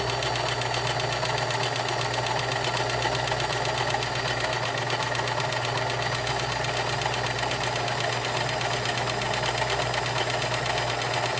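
Kenmore Model 1946 convertible free-arm sewing machine running steadily, its motor humming and needle stitching fabric at an even pace while sewing a built-in stretch stitch. It runs smooth and quiet, a serviced machine in good working order.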